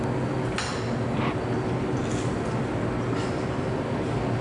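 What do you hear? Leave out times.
A few light clinks of a fork and knife on a ceramic plate as food is cut, over a steady low room hum.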